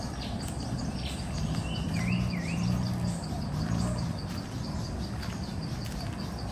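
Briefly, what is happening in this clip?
Tropical forest ambience: a steady high insect trill throughout.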